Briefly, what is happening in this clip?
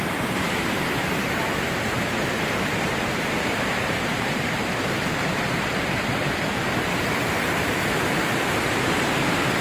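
Small waterfall with white water pouring over a stone ledge into a river, rushing steadily.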